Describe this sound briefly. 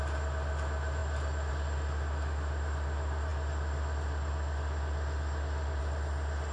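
Train locomotive running close by with a steady, deep drone.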